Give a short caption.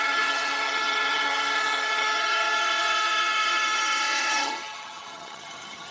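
Lead diesel locomotive, GE C40-8W, sounding its multi-tone air horn in the grade-crossing signal: two long blasts, a short one, and a final long one. After the horn stops, the rumble of the approaching locomotives' diesel engines builds.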